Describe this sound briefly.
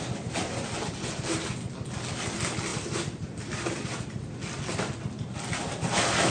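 Packing material rustling and scraping in irregular bursts while statue parts are lifted out of it by hand.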